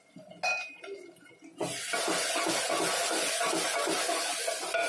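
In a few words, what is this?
stirring pot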